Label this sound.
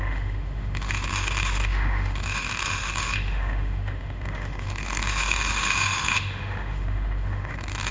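parrot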